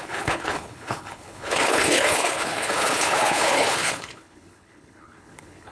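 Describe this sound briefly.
Dry penne pasta rattling in its cardboard box.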